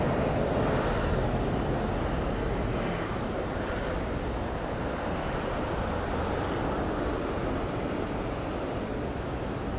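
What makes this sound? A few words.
streetcar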